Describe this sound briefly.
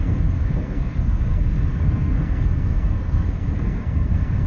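Road noise of a moving vehicle with wind buffeting the microphone: a loud, steady low rumble that rises and falls.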